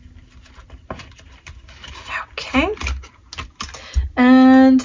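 Light rustling and small clicks of paper bills and clear vinyl cash-envelope pockets being handled in a ring binder. From about halfway a woman's voice comes in, with a long held sound about four and a half seconds in.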